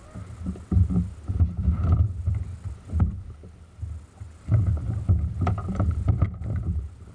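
Wind buffeting an open-water kayak camera's microphone in uneven low gusts, with a few sharp knocks near the end.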